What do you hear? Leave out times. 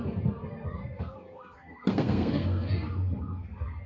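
Fireworks going off.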